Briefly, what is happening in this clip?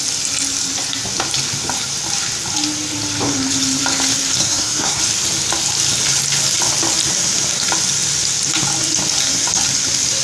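Chopped ginger and garlic sizzling steadily in hot sunflower oil in a non-stick pan, being sautéed, with scattered light scrapes and taps of a silicone spatula as they are stirred.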